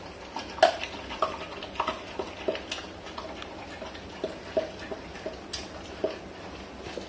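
Labrador eating from a stainless steel bowl: faint, irregular clinks of metal, about one or two a second, as it works the bowl.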